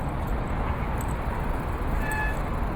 中山區新庄里, Taipei City - Riverside Park
Walking along the river, Pedestrian, Traffic Sound, A lot of people riding bicycles through
Binaural recordings, ( Proposal to turn up the volume )
Zoom H4n+ Soundman OKM II
Taipei City, 汐止五股高架段, 16 February 2014, 16:24